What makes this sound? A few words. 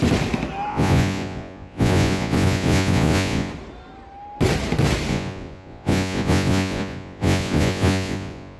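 fireworks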